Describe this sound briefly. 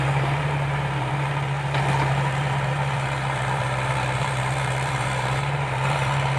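Komatsu excavator's diesel engine running under load while digging and dumping soil into a dump truck.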